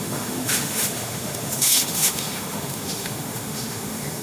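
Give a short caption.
Scattered short, sharp crunches and clicks of a macaque biting and chewing a piece of corn cob, over a steady outdoor hiss.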